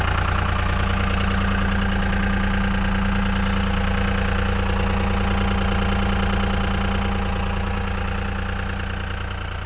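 24-valve Cummins VP44 diesel with a straight-piped exhaust idling steadily in its cold-start high idle, firing on only three cylinders to warm up, heard from inside the cab. The sound fades out near the end.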